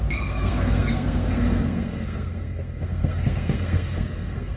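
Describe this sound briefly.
Diesel passenger locomotive, an F59PHI, pulling in and passing close by.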